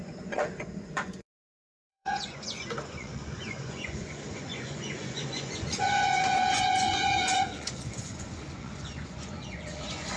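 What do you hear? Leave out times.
Sharp metallic clicks and knocks of hand tools on a truck's diesel fuel injection pump.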